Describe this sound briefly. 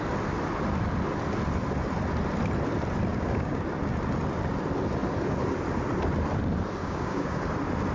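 Wind buffeting an action camera's microphone while riding along a path, a steady loud rumbling rush with road noise underneath.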